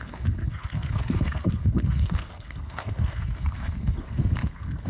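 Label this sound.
water splashing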